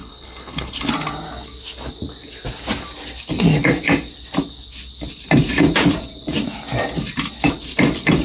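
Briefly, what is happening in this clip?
Scattered metallic clicks, knocks and scrapes as a CV axle is pushed and twisted by hand to seat it in the housing.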